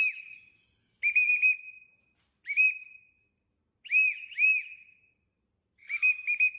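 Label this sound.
whistling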